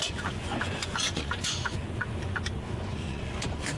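Mercedes-Benz Actros truck's diesel engine idling steadily, heard from inside the cab. Several short sharp clicks and knocks sound over it.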